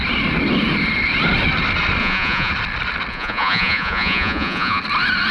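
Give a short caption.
Arrma Kraton 6S RC truck's brushless motor and drivetrain whining under throttle, heard from a camera mounted on the truck, the pitch rising and falling as it accelerates and slows over grass.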